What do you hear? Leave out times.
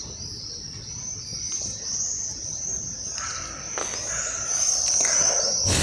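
Steady, high-pitched chirring of insects in the grass.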